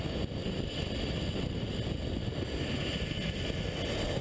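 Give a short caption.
Loud, steady rush of wind on the rider's camera microphone during a high-speed zip line ride, with a faint steady whirr from the trolley's pulleys running along the steel cable.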